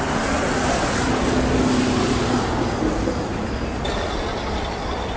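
Street traffic ambience: a steady, even rumble of vehicle noise, with a low hum from about half a second in until about two and a half seconds.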